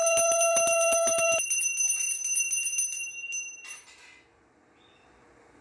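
Puja hand bell rung rapidly, many strokes a second, a bright ringing tone with high overtones; the ringing stops about one and a half seconds in and dies away, leaving faint room sound.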